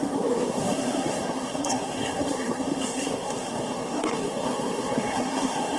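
An engine running steadily with an even hum. A single sharp click comes about four seconds in.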